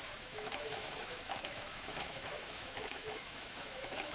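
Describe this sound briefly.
Light, sharp clicks and taps, about seven at uneven intervals, as a bag of dry ingredient is tipped and shaken into a plastic measuring cup.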